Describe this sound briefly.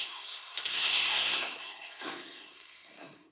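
Cordless angle grinder with a cutoff wheel cutting through a steel truck frame rail, a loud steady high whine.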